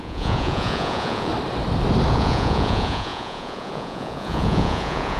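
Small waves breaking and washing over sand and rocks, swelling and easing twice, with wind rumbling on the microphone.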